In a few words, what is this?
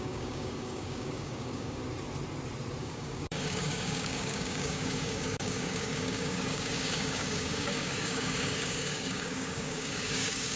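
air fryer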